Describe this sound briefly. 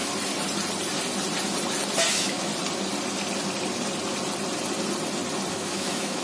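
Onion-tomato masala with cashew paste sizzling and bubbling in oil in a kadhai on high flame, a steady frying hiss as it is stirred with a spatula.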